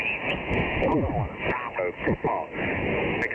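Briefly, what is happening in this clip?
Kenwood TS-590 HF receiver being tuned across the 40-metre band in lower sideband: band noise with garbled, mistuned voices, their pitch sliding as the dial moves past stations.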